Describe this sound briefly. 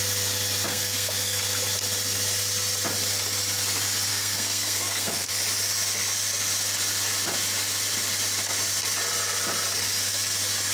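Automatic MCB box-clamp screwing and assembly machine running, with its vibratory bowl feeder. A steady hum and hiss carry throughout.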